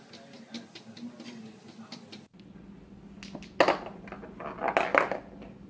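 Balls on a small tabletop toy pool table clacking against each other and the rails as a cat bats at them: a sharp knock about three and a half seconds in, then a quick cluster of clicks a second later. Faint ticking before that.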